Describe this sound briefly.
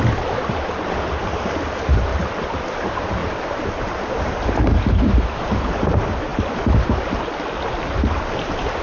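River water rushing and splashing through a shallow rapid, lapping against kayak hulls.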